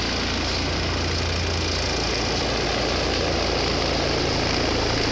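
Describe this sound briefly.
Air ambulance helicopter approaching to land, its rotor and turbine noise growing steadily louder as it comes in and descends toward the helipad.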